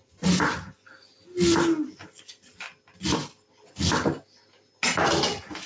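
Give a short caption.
Kitchen knife cutting through a raw cabbage onto a cutting board.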